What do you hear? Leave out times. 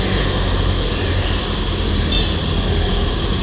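Motor scooter idling, a steady low hum, with other motorbikes going by on the road.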